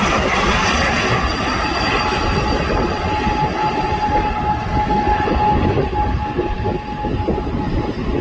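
Jet airliner engines: a steady rumble with a thin high whine, slowly fading as the aircraft moves away.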